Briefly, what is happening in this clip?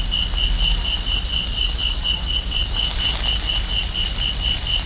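Burger patties and chicken sizzling on a charcoal grill, with a few sharp pops, over an insect's steady, rapidly pulsing high trill.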